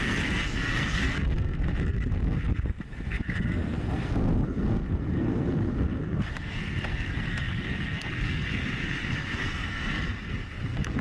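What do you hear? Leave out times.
Wind buffeting an action camera's microphone and skis hissing over packed snow during a fast downhill run.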